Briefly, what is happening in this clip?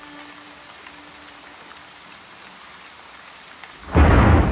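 Steady heavy rain hissing.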